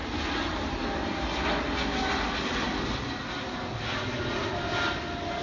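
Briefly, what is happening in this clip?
Twin-engine Boeing 777-200ER airliner taking off and climbing out at takeoff power.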